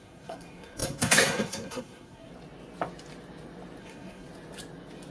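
A spoon stirring chopped broccoli into a thick creamy dressing in a bowl, with a louder scrape against the bowl about a second in and a few light knocks after.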